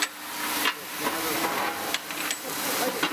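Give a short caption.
Horizontal CNC induction hardening machine running while it heats a steel shaft: a hum that starts and stops over a steady hiss.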